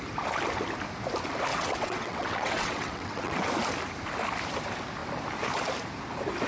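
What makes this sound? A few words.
footsteps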